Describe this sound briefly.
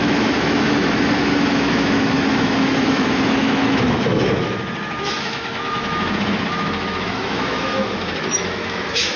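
Heil front-loader garbage truck's diesel engine running and working.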